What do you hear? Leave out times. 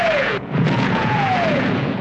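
Air-raid bombing: a continuous barrage of heavy explosions, with bombs whistling down in steeply falling pitch again and again between the blasts.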